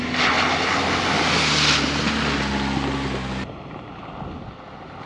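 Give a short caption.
A 1995 Jeep Wrangler's engine running steadily as it drives through muddy puddles, its tyres splashing water.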